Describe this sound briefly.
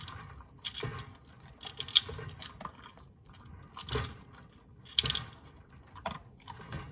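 An Australian Shepherd eating from a plastic slow-feeder bowl.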